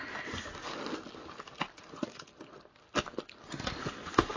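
A paper mailer being peeled and torn off a cardboard box by hand: rustling, crinkling and tearing, with a few sharp crackles in the last second and a half.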